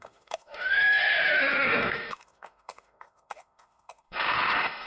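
A horse whinnying: one long whinny that falls in pitch, then a shorter second call about four seconds in, with faint light clicks between.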